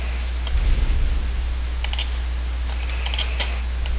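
Computer mouse clicks, a few at a time with a quick cluster near the end, over a steady low hum.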